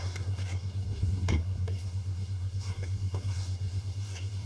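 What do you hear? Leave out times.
A metal ladle stirring and scraping radish pods and masala in an aluminium pot, with scattered clinks against the pot and light sizzling as the vegetables fry dry, over a steady low hum.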